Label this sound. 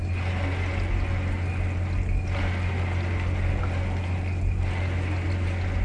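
washing machine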